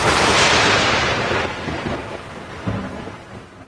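A sudden loud rumbling boom, noisy and without pitch, that dies away over about three seconds and then cuts off abruptly.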